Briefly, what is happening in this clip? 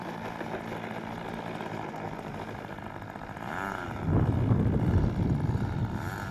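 Pete N Poke RC model airplane engine throttled back on the landing approach.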